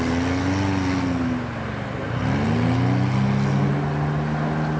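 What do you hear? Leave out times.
Tinger tracked amphibious ATV's rear-mounted, water-cooled petrol engine running under load, its pitch rising and falling again and again as it revs up and eases off, over a steady low drone.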